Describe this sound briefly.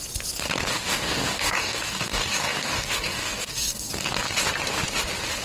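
Reformed gym chalk crunching and crackling as hands squeeze and crush it into powder. The crackles come in dense bursts.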